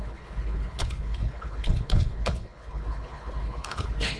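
Computer keyboard keys being typed as a password is entered: irregular key clicks in small clusters with short pauses between them.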